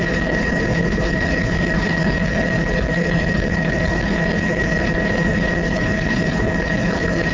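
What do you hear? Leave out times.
Helicopter's turbine engine and rotor running steadily, heard on board: a constant drone with a steady high whine over it.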